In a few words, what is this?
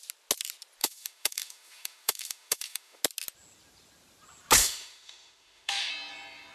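gunshot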